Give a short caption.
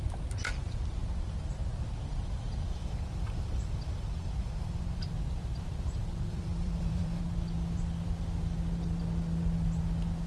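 Low steady rumble of wind and handling noise on the microphone.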